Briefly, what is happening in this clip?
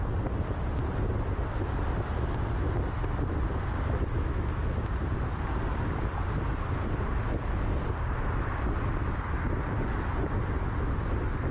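A car driving through city traffic: a steady low road and tyre rumble with engine noise.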